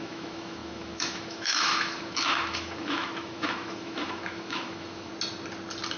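Close-up chewing of food, with a series of short crisp crunches spaced unevenly about every half second to second.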